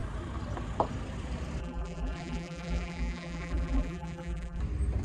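Steady low rumble of a nearby motor vehicle engine running, growing louder in the second half. A sharp knock about half a second in and a dull thud near the end come from plastic crates of strawberries being handled onto a platform scale.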